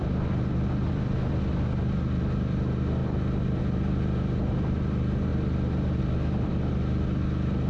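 Royal Enfield Interceptor 650's parallel-twin engine running at steady, unchanging revs, with a steady rush of noise over it.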